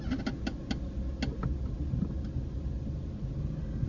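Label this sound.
car controls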